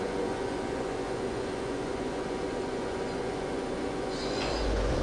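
Main spindle of a Mazak Quick Turn 200MS CNC lathe spinning its 8-inch chuck at 2400 RPM, a steady whine with several tones. Near the end a deep hum comes in and it gets a little louder as the spindle steps up toward 3000 RPM.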